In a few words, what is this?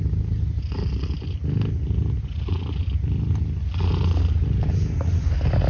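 cat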